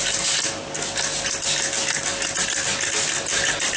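Hand trigger spray bottle of window cleaner squirted rapidly and repeatedly, several short hissing sprays a second, wetting freshly laid silicone seams on the glass.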